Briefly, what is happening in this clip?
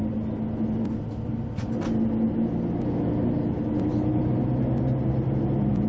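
Road vehicle's engine and tyre noise heard from inside the cabin: a steady drone whose pitch steps up and down as the vehicle speeds up and slows.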